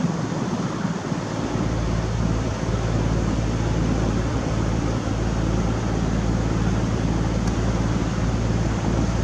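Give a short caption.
Steady drone of a boat's engine under way.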